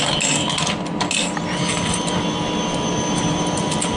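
Coins clinking as they are dropped by hand into a bank ATM's coin tray, over the steady hum of the machine running; a high steady tone from the machine joins about two seconds in.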